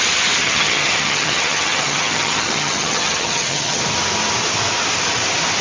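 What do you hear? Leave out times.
Steady rushing hiss with a faint steady whine, swelling a little now and then, from model trains rolling on a layout's track.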